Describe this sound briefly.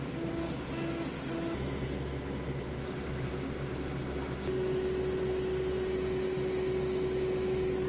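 Longer Ray5 10 W laser engraver raster-engraving: a steady fan hum under the stepper motors' whine, which switches on and off in short pulses as the head sweeps back and forth.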